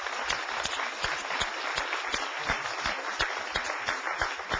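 Audience applauding, a dense patter of many hands, with louder single claps near the microphone standing out about three times a second.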